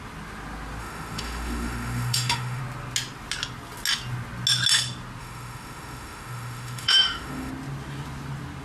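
Frozen banana slices tipped from a ceramic plate into a glass blender jar: a quick run of sharp clinks and knocks of plate and fruit against the glass between two and five seconds in, then one more ceramic-and-metal clink about seven seconds in.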